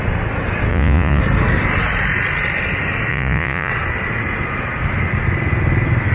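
Street traffic: vehicle engines running and passing by, the low rumble swelling about a second in and again near the end.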